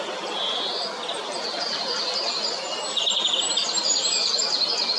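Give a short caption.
Several forest songbirds singing, overlapping short repeated phrases and trills, over a steady faint background hiss.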